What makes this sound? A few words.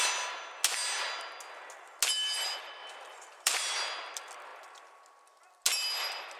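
pistol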